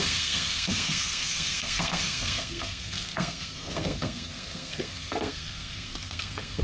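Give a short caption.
Ground meat sizzling as it fries in a hot nonstick frying pan, stirred and broken up with a wooden spatula that scrapes and taps against the pan.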